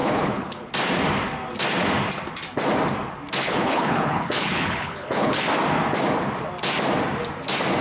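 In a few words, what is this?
rifle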